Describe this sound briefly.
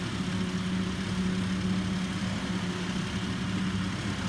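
Massey Ferguson 9500 tractors and a tractor-driven forage harvester running steadily while chopping maize.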